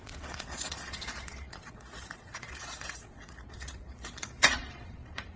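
Small clear plastic parts bag crinkling as it is handled and opened by hand to get at the bolts inside, with one sharper click about three-quarters of the way through.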